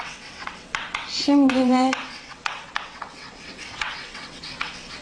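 Chalk writing on a chalkboard: scratchy strokes and sharp taps as a line of words is written, with a short spoken word about one and a half seconds in.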